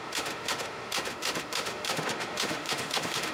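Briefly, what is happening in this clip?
Portable manual typewriter being typed on.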